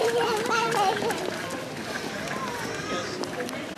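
A small child's high-pitched voice babbling and chattering for about the first second and a half, then a steady street background with faint voices.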